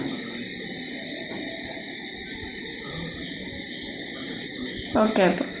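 Steady high-pitched chirring of crickets in the background, with a small knock at the start and two short voice-like sounds a little over four and a half seconds in.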